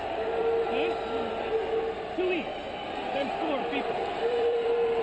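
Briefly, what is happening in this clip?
Crowd of spectators in a large gymnasium at an indoor track meet, a steady din of many voices with shouts and cheers.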